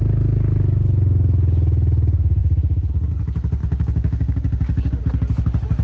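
Small utility-vehicle (UTV) engine idling at close range: a steady low hum that turns into a quick, even throbbing about two and a half seconds in.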